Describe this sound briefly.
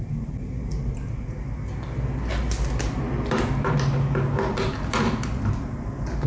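Handling noise from a power cable and its plastic plug: faint rustling.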